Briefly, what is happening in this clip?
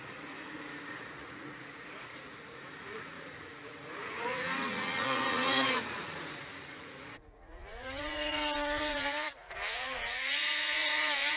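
Snowmobile engines, 600-class two-strokes, revving hard on a steep hillclimb, the pitch rising and falling with the throttle.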